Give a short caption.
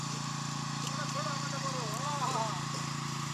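A small engine running steadily at constant speed, a low even hum that does not change.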